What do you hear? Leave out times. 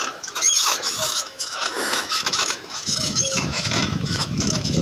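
Bicycle rolling down a gravel road: irregular clicking and rattling from the bike's parts.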